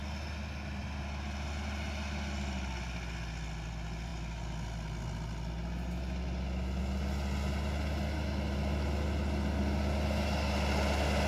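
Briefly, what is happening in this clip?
Massey Ferguson 365 tractor's four-cylinder diesel engine running while the tractor drives through mud carrying a round bale on its front loader, growing louder as it approaches.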